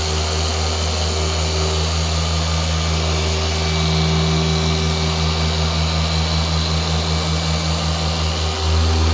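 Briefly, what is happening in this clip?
Rupes long-throw dual-action polisher starting up at speed 5 and running steadily with a Rupes foam pad on car paint: a steady motor hum and whine that does not stall out.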